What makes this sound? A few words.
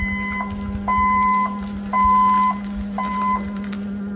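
forklift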